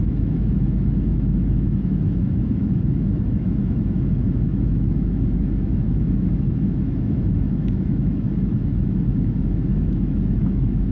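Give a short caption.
Cabin noise of a Boeing 737-700 descending to land, heard from a window seat by the wing: a steady, low rumble of its CFM56 jet engines and the airflow over the fuselage, with no change.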